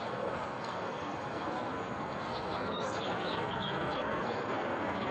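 F/A-18 Hornet fighter jet's twin jet engines passing overhead, a steady rushing noise that grows louder toward the end as the jet comes nearer. A small bird chirps a few times about halfway through.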